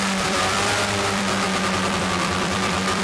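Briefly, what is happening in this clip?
Multirotor drone's motors and propellers giving a loud, steady buzzing hum close to the camera. The pitch wavers up and down briefly several times.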